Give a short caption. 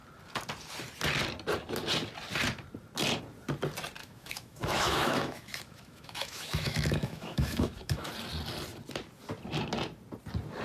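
Craft materials being handled on a cutting mat: a cardboard package of 18-gauge floral wire, loose wire stems and a spool of ribbon. They make irregular bursts of rustling and scraping.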